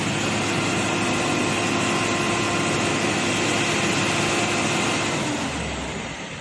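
Truck-mounted crane at work: the truck's diesel engine runs at raised revs to drive the crane hydraulics, a loud steady drone, then eases off about five and a half seconds in.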